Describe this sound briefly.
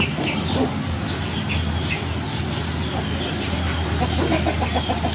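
Backyard chickens clucking, with small birds chirping around them.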